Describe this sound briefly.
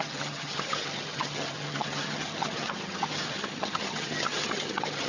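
Horse and half-Arab colt walking side by side, the colt led from the saddle horse: irregular hoof falls over a steady hiss.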